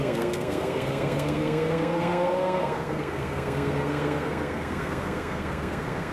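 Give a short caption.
Lamborghini Gallardo LP 570-4 Spyder Performante's 5.2-litre V10 engine under way: its note falls.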